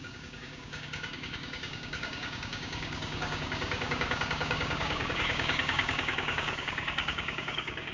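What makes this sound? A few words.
engine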